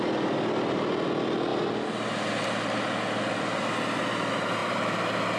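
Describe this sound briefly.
Case 2670 Traction King tractor's turbocharged six-cylinder diesel engine running steadily, working a dirt pan.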